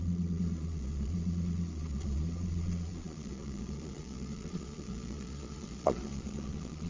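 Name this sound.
jeep engine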